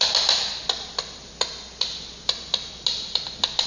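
Chalk clicking and tapping against a chalkboard as characters are written: a series of sharp, irregular clicks, a few a second.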